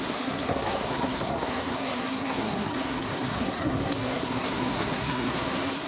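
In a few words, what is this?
thunderstorm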